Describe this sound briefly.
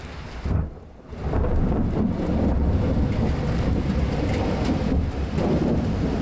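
Steady rain falling on wet pavement.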